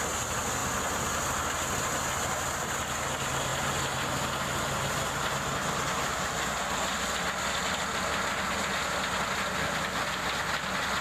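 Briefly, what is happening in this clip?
Engine-driven corn sheller running steadily while threshing unhusked ears: a dense mechanical din with an engine hum beneath it and a steady high whine.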